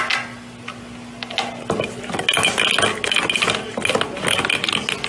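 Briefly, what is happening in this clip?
Puppy lapping liquid from a drinking glass.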